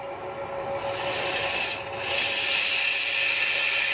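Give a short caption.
Wood lathe running with a steady hum while a hand-held tool rubs and scrapes against the spinning wooden stool blank.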